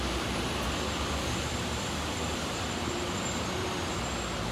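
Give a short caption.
Steady low rumbling background noise of the open air, with no distinct events.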